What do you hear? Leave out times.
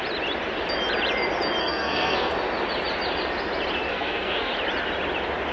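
Outdoor rural ambience: many birds chirping in short, quick calls over a steady rushing background noise.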